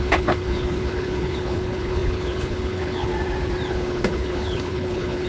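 Tin cans knocking and clinking as they are taken off a metal shelf and handled: a few sharp clicks near the start and another about four seconds in. A steady hum runs underneath, with faint short high chirps repeating in the second half.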